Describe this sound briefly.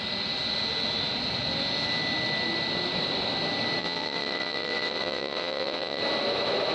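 Pesa 120NaS tram accelerating, heard from on board: the traction motor whine climbs steadily in pitch over steady rolling noise, growing slowly louder as the tram picks up speed.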